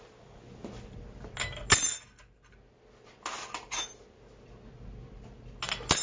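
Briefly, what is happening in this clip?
Metal parts and hand tools clinking and knocking on a blower's aluminium bearing plate and rotor shafts as the rotors are drawn up tight against the bearings: a few separate sharp knocks.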